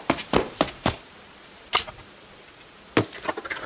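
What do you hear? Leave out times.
Light clicks and taps of a plastic toy police car and figure being handled.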